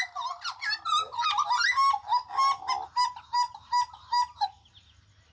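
Caged jagal Papua (butcherbirds) singing a fast run of short, clear whistled and chirping notes, which stops about four and a half seconds in.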